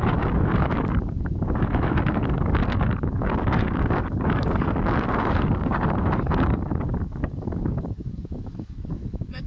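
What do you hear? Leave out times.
Strong wind buffeting the microphone in uneven gusts.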